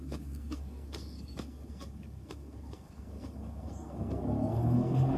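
A person chewing a small, thick-skinned chilli pod, with faint crunching clicks. From about three seconds in, a low hum grows steadily louder.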